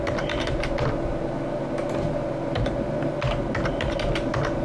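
Typing on a computer keyboard in two short runs of keystrokes, the first right at the start and the second from just under three seconds in, with a pause between.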